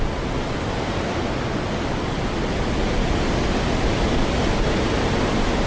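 Wind blowing as a steady rush of noise, growing gradually louder as a gust builds.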